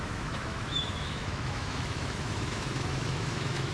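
Street traffic: cars and motorbikes driving past on a town road, a steady low rumble.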